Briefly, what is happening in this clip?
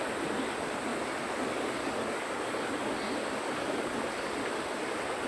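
Steady, even rush of flowing river water, with a thin high steady drone above it.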